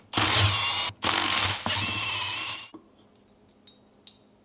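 Cordless impact driver with a 12 mm socket running on the cylinder head bolts of a Briggs & Stratton Vanguard V-twin, loosening them. It gives two loud runs of about a second each, then spins more quietly for another second and stops about two and a half seconds in.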